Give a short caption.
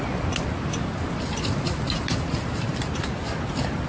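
Wood fire crackling in a small fire pit.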